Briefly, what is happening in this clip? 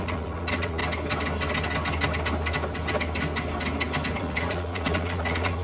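Metal-working lathe running with a steady low motor hum and harsh, dense cutting noise from the tool working metal.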